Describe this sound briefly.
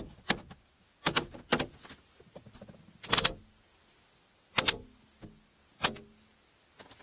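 A run of clicks, knocks and thumps as things are handled inside a van.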